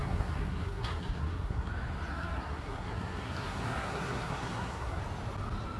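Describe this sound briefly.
Road traffic noise: a steady low rumble of vehicles on a street.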